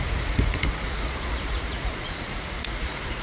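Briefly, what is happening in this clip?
Outdoor ambience: wind rumbling on the microphone.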